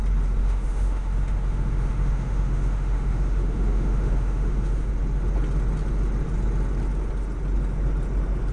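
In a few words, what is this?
truck engine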